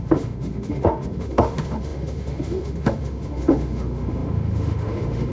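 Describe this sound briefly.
A knife blade knocking on a thick wooden chopping block as a tuna loin is cut into chunks: about six sharp, irregular knocks.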